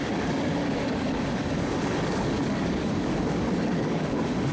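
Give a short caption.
Freight cars rolling past close by: a loud, steady rumble of steel wheels running on the rails as boxcars, a tank car and open-top cars go by one after another.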